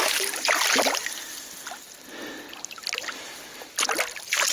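A hooked trout thrashing and splashing at the surface beside a landing net. The splashing dies down after about a second, then breaks out again loudly about four seconds in.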